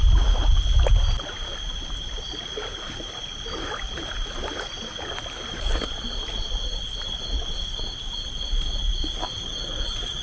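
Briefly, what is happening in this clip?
Night insect chorus: two steady, high-pitched trills.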